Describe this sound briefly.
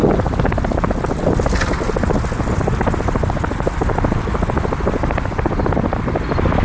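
Wind rushing over the microphone of a camera on a moving bicycle, mixed with a fast, uneven clatter of small rattling clicks.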